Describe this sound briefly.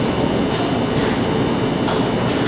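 Steady, fairly loud kitchen background noise, with about half a dozen short scrapes of a metal spatula against the cake plate as mascarpone cream is smoothed around the sides of the cake.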